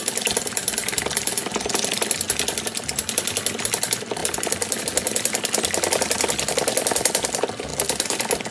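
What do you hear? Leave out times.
Chopsticks rapidly beating egg whites in a stainless steel bowl: a fast, even run of clicks as the tips strike the bottom of the bowl, breaking up the whites.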